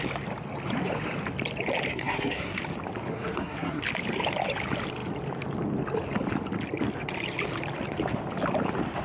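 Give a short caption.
Choppy lake water splashing and slapping against an inflatable kayak's hull in irregular little knocks and swishes, with wind noise on the microphone.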